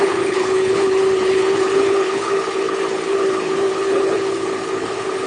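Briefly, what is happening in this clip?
2011 Yamaha FZ6R's 600 cc inline-four idling through its factory exhaust.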